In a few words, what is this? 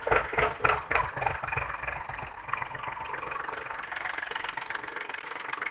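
tractor engine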